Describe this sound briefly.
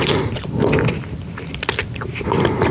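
Close-miked chewing of soft gummy candies.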